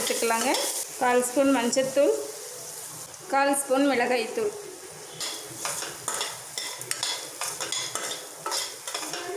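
Diced carrot and beans sizzling in oil in a stainless steel kadai while a metal spoon stirs them, scraping and clicking against the pan many times, mostly in the second half.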